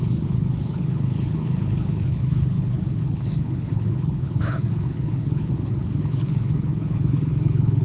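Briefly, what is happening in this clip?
Outdoor ambience.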